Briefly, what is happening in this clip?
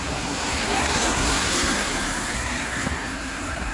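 Wind buffeting the microphone outdoors.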